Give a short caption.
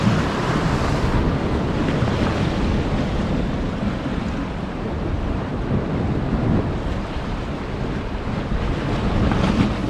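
Sea surf washing and breaking against shoreline rocks in slow surges, with wind buffeting the microphone.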